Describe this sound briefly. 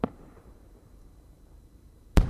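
A 10-gou (about 30 cm) firework shell, a triple-pistil colour-changing chrysanthemum with rising effects.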